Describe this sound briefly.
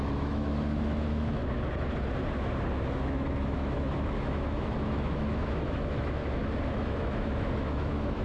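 Motorcycle at highway speed, its engine running steadily under heavy wind rush on the microphone, riding into a road tunnel among traffic. Inside the tunnel the engine pitch rises and falls a few times.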